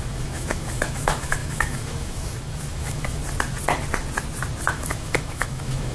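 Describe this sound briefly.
Hands rolling a ball of nerikiri (sweet white bean-paste dough) and pressing it flat between the palms: soft rubbing of skin on dough with scattered small clicks and taps.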